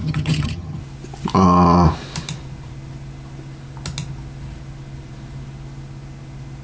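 Computer keyboard and mouse clicks: a few scattered taps and clicks. About one and a half seconds in there is a brief, louder pitched tone.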